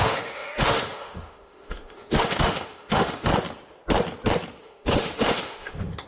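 Glock 34 9mm pistol firing a string of about ten shots, mostly in quick pairs roughly a third of a second apart: double taps on targets.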